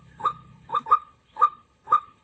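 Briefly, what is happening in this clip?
White-breasted waterhen calling.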